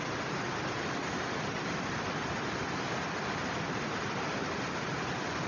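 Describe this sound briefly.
The Tanew River pouring over a series of low rocky cascades: a steady, even rush of water.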